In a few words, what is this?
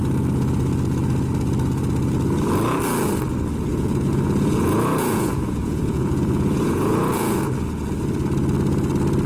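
car exhaust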